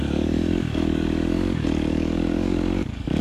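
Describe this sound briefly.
Onboard sound of a KTM motocross bike's engine being ridden hard around a dirt track.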